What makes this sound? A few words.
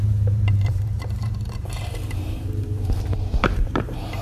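footsteps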